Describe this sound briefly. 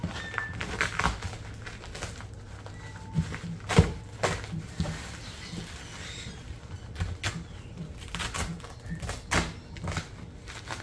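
Cardboard shipping box and its plastic wrapping being handled and opened: irregular rustling, scraping and short knocks.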